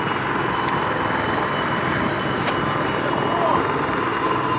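F-4 Phantom's twin J79 turbojets running steadily as the jet comes in on its landing approach: a steady jet noise with a high whine.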